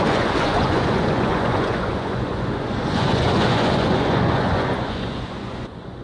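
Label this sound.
ocean waves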